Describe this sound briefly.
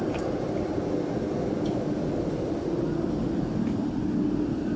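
MTR Island Line M-Train running away down the tunnel.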